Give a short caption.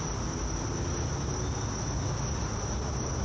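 Steady, high-pitched chorus of crickets, one unbroken trill, over a faint low rumble.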